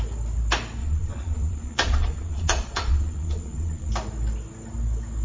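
About five short, sharp clicks and clacks, a second or so apart, from metal jumper-cable clamps being handled and clamped at a tractor battery.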